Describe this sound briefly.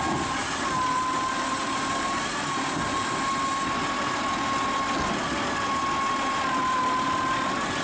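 DaDee Scorpion automated side-loader garbage truck running at low speed, its engine noise overlaid by a steady high-pitched whine.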